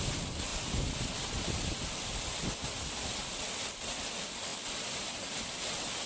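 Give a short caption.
Water rushing and splashing over a rock in fast-flowing shallow water, close to the microphone.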